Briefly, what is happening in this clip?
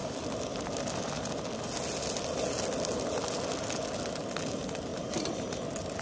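Food sizzling and crackling in a frying pan on a propane camp stove, with a spatula scraping and clicking against the pan.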